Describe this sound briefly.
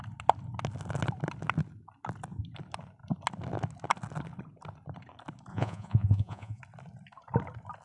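Muffled underwater sound heard through a camera held below the surface.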